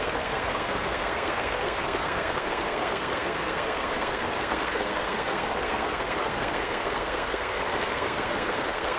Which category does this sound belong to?
Soundscapes > Nature